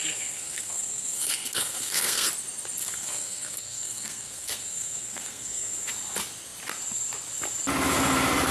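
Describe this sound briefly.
Crickets chirp steadily with a few scattered clicks.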